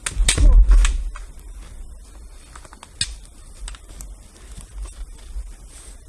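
Bamboo kendo shinai knocking in sparring: a quick cluster of sharp clacks about half a second in, then a single clack near the middle and a few lighter taps.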